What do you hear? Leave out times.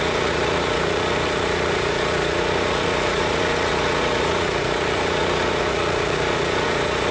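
Gasoline engine of a pressure-washer rig running at a steady speed, driving the pump while a chlorine mix is sprayed through a downstream injector. The pitch and level hold constant throughout.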